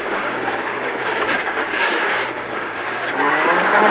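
Renault Clio N3 rally car's four-cylinder engine heard from inside the cabin, its revs wavering and dipping, then climbing near the end, over a steady hiss of tyres on a snowy road.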